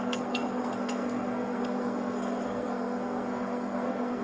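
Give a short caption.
Monarch engine lathe running with its chuck spinning, a steady hum, while the center drill in the tailstock is brought up to the workpiece.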